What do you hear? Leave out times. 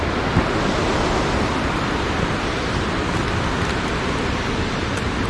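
Steady rushing of water pouring over a small weir cascade into a deep pool.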